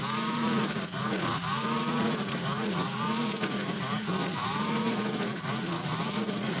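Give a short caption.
Stihl FS 120 two-stroke brush cutter running at cutting speed through thick cogon grass.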